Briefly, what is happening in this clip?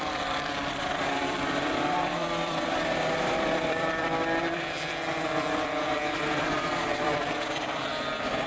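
A pack of classic racing motorcycles accelerating through a corner, many engines revving together with their pitches rising and falling.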